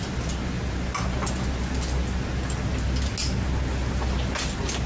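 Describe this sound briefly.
Metal leash hardware clinking as it is handled: a shackle snap and O-ring on a wheelchair leash attachment giving a few sharp clicks.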